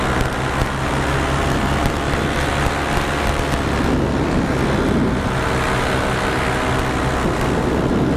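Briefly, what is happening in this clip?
Paramotor engine and propeller running steadily in flight, its pitch drifting slightly up and down as the throttle changes.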